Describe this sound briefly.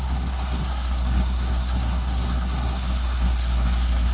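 Diesel engine of a CAT tracked hydraulic excavator running steadily.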